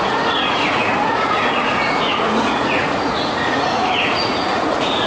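Several birds chirping, with many quick downward-sliding calls that overlap throughout, over a steady background hiss.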